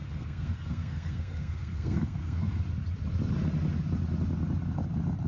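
Lifted Ford F-250 pickup driving away, its engine giving a steady low rumble that grows a little louder about halfway through as it pulls off.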